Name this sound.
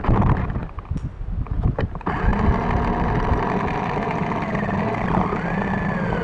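motor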